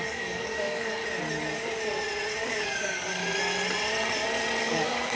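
Battery-powered ride-on toy quad's small electric motor and gearbox whirring steadily as it drives, the whine sagging in pitch briefly about two and a half seconds in before steadying again.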